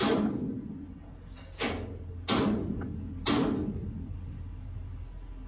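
Steel stove-frame ring worked with pliers against a steel plate: four sharp metal clanks, each with a short fading tail, the last about two-thirds of the way through. A low steady hum runs underneath.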